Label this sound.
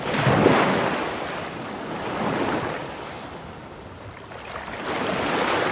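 ocean waves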